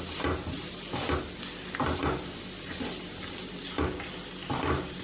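Wooden spatula stirring and scraping a thick onion-tomato masala around a nonstick kadai in irregular strokes, one or two a second, over a light sizzle of frying. The coriander powder is being fried until its raw taste is cooked off.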